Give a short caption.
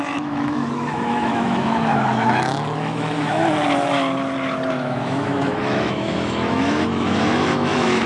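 Drift cars sliding through corners: engines revving up and down over and over, with tyres squealing and skidding as the cars go sideways.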